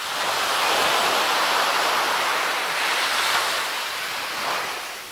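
Ocean surf: one wave washes in with a rising hiss about half a second in, rushes for a few seconds, then recedes and fades near the end.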